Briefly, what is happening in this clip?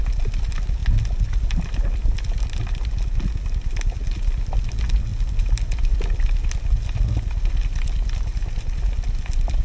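Underwater ambience picked up by a camera in a waterproof housing: a steady, muffled low rumble of water moving against the housing, with many faint scattered clicks and crackles.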